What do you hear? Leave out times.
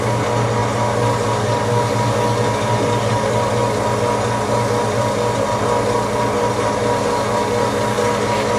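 Wood lathe running at a steady speed, a constant motor hum with a few held tones, while a paper towel buffs wax onto the spinning wooden bottle stopper.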